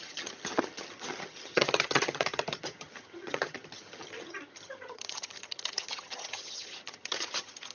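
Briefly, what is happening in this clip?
Plastic packaging and bedding being handled.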